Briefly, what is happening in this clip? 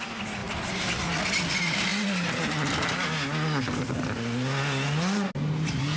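Rally car engines at full effort on a special stage, the pitch climbing and dropping repeatedly through gear changes.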